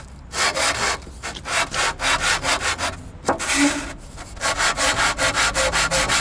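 A metal fuel-filter part rubbed back and forth on sandpaper to flatten its sealing face: rapid, rhythmic rasping strokes, several a second, with a short pause and a click partway through.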